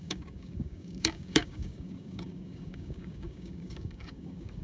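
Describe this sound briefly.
Handling noise of blue PVC pipe parts, wire and a plastic water bottle being fitted together by hand: scattered sharp plastic clicks and knocks.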